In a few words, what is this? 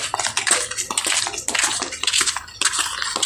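microphone handling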